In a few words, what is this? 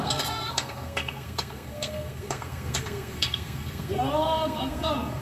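voice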